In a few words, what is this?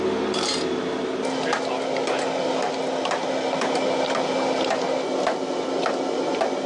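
egg beating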